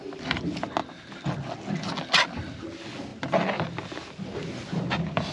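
Knife slicing the fillet off a mackerel on a plastic cutting board, with irregular scrapes, clicks and knocks of blade, fish and board. A sharp scrape about two and a half seconds in is the loudest sound, over a low background rumble.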